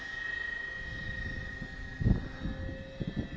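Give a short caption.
Radio-controlled model plane in flight.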